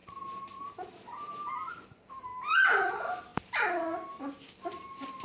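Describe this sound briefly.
Border collie puppies about four weeks old vocalising: many short, high whines and yips one after another.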